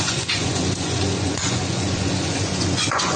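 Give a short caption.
Hot ghee tadka sizzling as it is poured and scraped with a metal spoon from a small tempering pan into cooked dal, with scrapes and clinks of the spoon against the pan.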